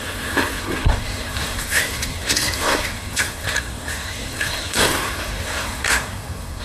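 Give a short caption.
Scattered small knocks and rustles of hands handling things on a table.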